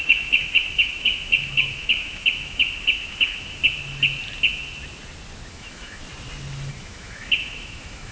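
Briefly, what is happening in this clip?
Eurasian bittern booming.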